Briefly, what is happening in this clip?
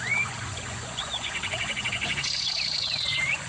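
Shallow stream running over rocks.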